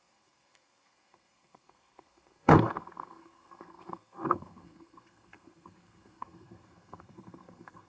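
Banded speargun fired underwater: one sharp, loud crack as the rubber bands release the shaft, about two and a half seconds in. A duller thump follows about two seconds later, then faint clicking as the shooting line pays out.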